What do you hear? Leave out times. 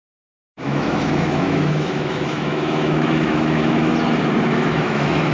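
Street traffic: a motor vehicle's engine running steadily close by, with road noise.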